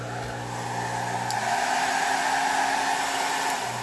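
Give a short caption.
A few clicks as the switch is handled.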